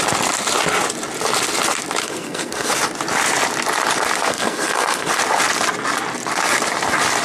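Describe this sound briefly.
A mailing envelope crinkling and rustling as it is handled and opened, in irregular spurts of crackle.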